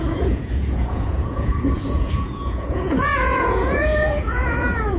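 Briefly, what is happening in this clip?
Cats mating, yowling and growling: repeated low, drawn-out moans that rise and fall.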